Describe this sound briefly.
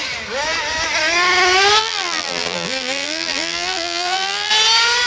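Kyosho Nitro Tracker RC truck's small two-stroke nitro glow engine revving hard, its pitch climbing and dropping back again and again as the truck is driven.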